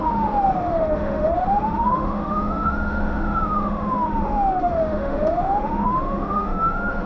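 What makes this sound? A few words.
siren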